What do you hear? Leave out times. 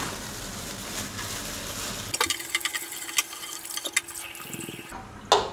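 Tap water running into an enamel bowl as anchovies are rinsed by hand, with small clinks and clicks against the bowl.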